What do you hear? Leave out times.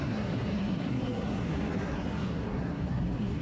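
Steady low rumble of background noise with no distinct event.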